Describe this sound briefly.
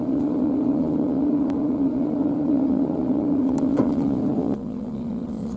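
A steady mechanical hum over room noise, with a few faint clicks.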